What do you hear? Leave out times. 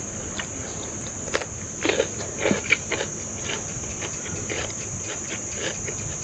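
A steady, high-pitched drone of insects.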